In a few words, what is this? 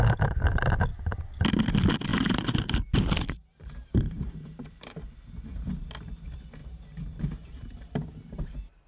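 cardboard box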